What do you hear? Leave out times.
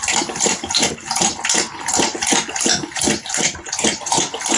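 American bully puppies lapping rapidly and wetly from a plastic bowl in a fast, continuous patter.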